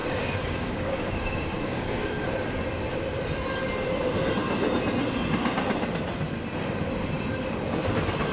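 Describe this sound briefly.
Norfolk Southern GE AC44C6M locomotive's air horn sounding for a grade crossing: a long blast, a short one and a long one.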